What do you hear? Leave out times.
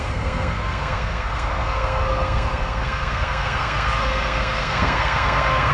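2006 International chipper dump truck's engine idling steadily.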